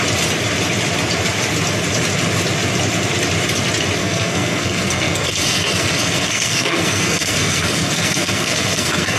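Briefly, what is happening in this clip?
Oil sizzling in a frying pan over the steady hum of a kitchen exhaust fan.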